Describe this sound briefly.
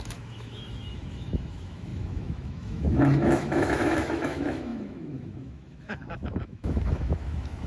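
Performance cars pulling away and passing along a wet city street, their engines revving in several loud swells over the hiss of tyres on the wet road.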